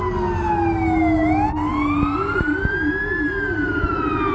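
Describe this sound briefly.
Several fire truck sirens sounding together.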